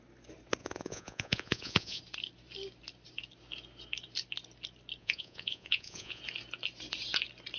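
Cat licking a paste treat from the end of a squeeze tube: quick, irregular wet lapping clicks that start about half a second in, densest over the next second or so, then go on more sparsely.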